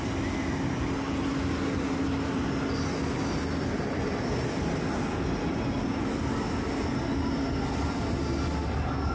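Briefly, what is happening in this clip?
Steady, dense fairground din: the rumble of running rides and machinery, with a steady low hum.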